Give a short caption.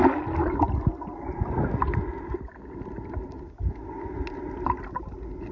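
Muffled underwater noise picked up by a camera held below the surface: water moving against the housing.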